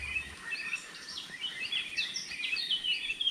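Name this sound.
bird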